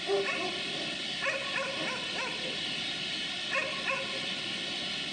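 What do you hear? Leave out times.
A dog barking and yipping in short calls over steady background noise.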